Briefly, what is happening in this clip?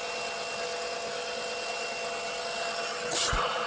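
Small electric suction pump running steadily to draw engine oil out, a constant whine-like hum.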